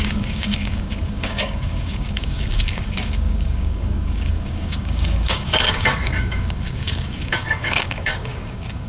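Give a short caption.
Small metal clinks and taps from the greasy steel front wheel hub of a 1965 Velosolex and its axle nut and washers being handled and taken apart on a metal workbench.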